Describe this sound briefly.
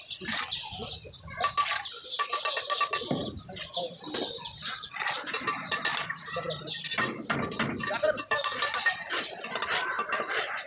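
Sharp clicks and taps of a mason's hand tool striking red clay bricks, coming in quick clusters.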